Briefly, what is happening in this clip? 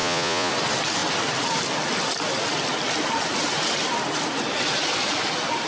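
Steady outdoor background hiss, with faint short squeaks now and then.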